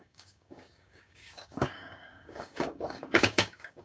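Paper pages of a disc-bound planner rustling and clicking as they are handled and turned. Soft scattered ticks at first, then a busier run of rustles and clicks in the second half.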